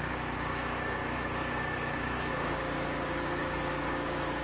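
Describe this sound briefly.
Generac 2800 psi gas pressure washer running steadily while its wand sprays water. The engine and pump sound shifts a few times along the way.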